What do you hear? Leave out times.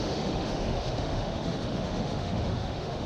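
Inline skate wheels rolling steadily over asphalt, with wind rushing over the microphone.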